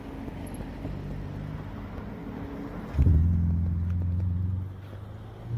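A car engine runs at moderate level at first. About three seconds in, the Ferrari SF90 Stradale's twin-turbo V8 comes in suddenly and loudly as it accelerates past. It eases off briefly, then revs up hard again near the end as the car pulls away.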